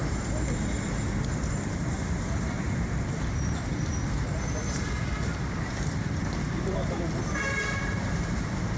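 Road traffic noise with a steady low rumble on the microphone, and a brief vehicle horn toot about seven and a half seconds in.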